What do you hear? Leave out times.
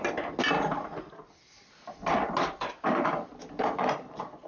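Irregular knocks and clunks of a heavy metal boat-drive part, a MerCruiser gimbal housing, being handled and shifted on a wooden stand.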